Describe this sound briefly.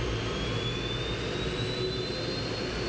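MiG-15 jet engine running in flight, heard inside the cockpit as a loud steady rush with a high turbine whine.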